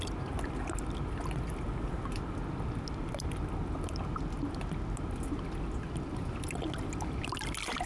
Rixensart, Belgique - Lapping on the lake
Small lapping on the surface of the Genval lake.
4 September 2016, 16:15